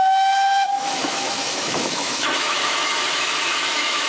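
A steam locomotive whistle gives one short blast of about a second, then steady hissing of escaping steam that grows louder about two and a half seconds in, with a low hum beneath.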